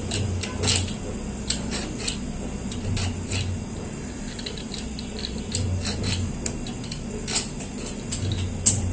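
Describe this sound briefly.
Hand peeler scraping strips of tough, ridged skin off a ridge gourd (luffa), heard as a run of short, irregular scraping clicks.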